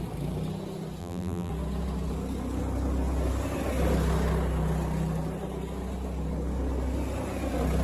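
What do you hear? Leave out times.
Small go-kart engine revving hard through a torque converter as the kart spins donuts on loose gravel, its tyres crunching and throwing stones; the revs rise and fall with the throttle.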